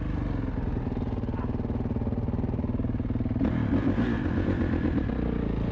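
Kawasaki KX450 dirt bike's four-stroke single-cylinder engine running under way, louder for a stretch a little after the middle.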